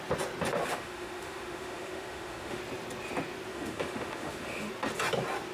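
Wooden beehive frame parts knocking against each other and the frame jig as they are handled and set in place: a few light knocks just after the start and a short cluster of them about five seconds in, over a steady faint hum.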